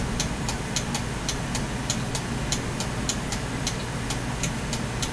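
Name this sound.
ticking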